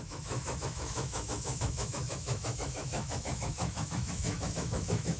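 Pickup truck driving, heard from inside the cab: steady engine and road noise with a fast, even pulsing.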